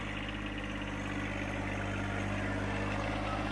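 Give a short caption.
A John Deere sub-compact tractor's diesel engine running at a steady speed as the tractor drives along with a load of boards on its front loader forks.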